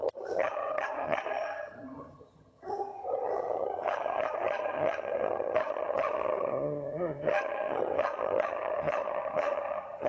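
Many shelter dogs barking at once, with long held howling notes under the barks. There is a short lull about one and a half seconds in, then the barking picks up again.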